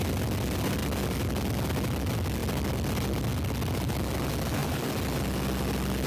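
Open-cockpit biplane's piston engine and propeller running steadily in cruise flight, heard from the cockpit with loud wind rush over it.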